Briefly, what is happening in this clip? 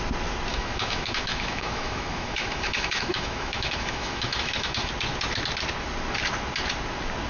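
Typing on a computer keyboard: faint key clicks in irregular bursts.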